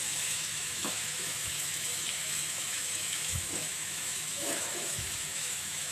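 Chopped onions sizzling steadily as they fry lightly in mustard oil in a non-stick pan, with a few soft scrapes of a spatula stirring them.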